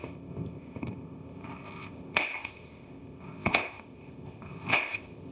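Kitchen knife slicing squash thin straight onto a tray: sharp taps of the blade striking the tray, fainter at first, then three louder ones about a second apart in the second half, over a low steady hum.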